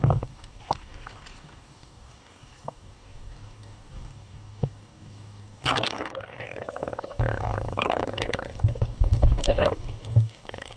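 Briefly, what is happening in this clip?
Muffled water sloshing and gurgling around an underwater camera's housing, with scattered knocks.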